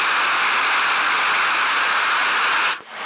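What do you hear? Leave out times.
Additively manufactured (3D-printed) three-chamber aerospike rocket engine hot-firing.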